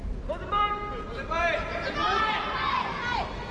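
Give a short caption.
Low murmur of a large indoor hall.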